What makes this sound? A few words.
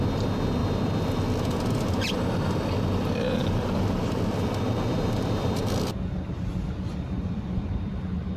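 car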